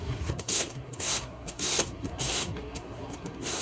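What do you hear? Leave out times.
Hand-held vegetable peeler scraping the skin off an aubergine.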